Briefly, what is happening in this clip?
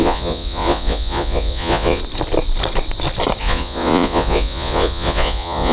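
Close-miked chewing and lip smacking of spicy wide starch noodles and sausage: a steady run of short wet clicks and smacks.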